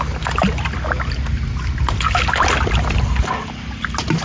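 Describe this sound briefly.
A puppy wading in a water-filled stock tank, sloshing and splashing irregularly as it dunks its head after floating tennis balls.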